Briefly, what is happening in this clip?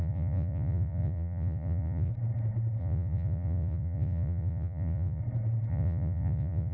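Steady low rumble of a bicycle rolling over wet pavement, carried into a handlebar-mounted GoPro Hero 2 in its waterproof housing, with scattered faint ticks of raindrops on the housing.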